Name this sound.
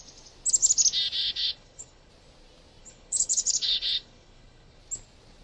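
bird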